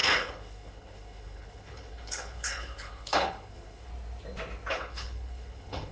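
Household utensils being handled and put away: a loud clatter just after the start, a stretch of rattling about one and a half to two and a half seconds in, then a sharp knock and several lighter knocks, like cupboard doors and drawers. A steady low hum runs underneath.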